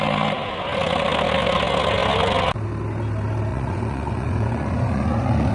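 Diesel engines of a Mahindra tractor and a JCB 3DX backhoe loader running at a dig site. About two and a half seconds in, the sound changes suddenly from one engine note to a lower, steadier hum.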